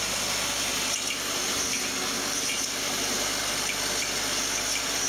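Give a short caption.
Vibratory bowl feeder running: a steady, dense rattle of many small plastic pencil clips shaking in the stainless-steel bowl and travelling along its feed tracks.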